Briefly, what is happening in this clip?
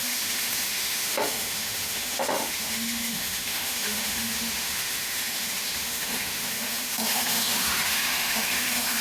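Marinated goat meat pieces sizzling in hot oil in an aluminium karai, a steady hiss that slowly dies down.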